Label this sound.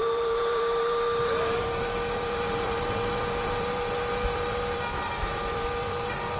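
rotary tool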